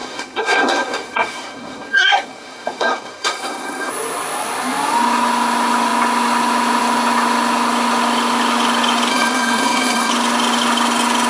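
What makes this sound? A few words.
wood lathe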